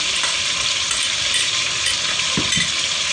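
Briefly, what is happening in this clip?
A spoon clicking and scraping in a bowl as flaked tuna is stirred into mayonnaise.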